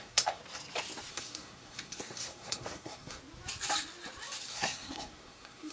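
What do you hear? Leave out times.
Irregular small clicks, knocks and rustling from things being handled by a wood-fire stove.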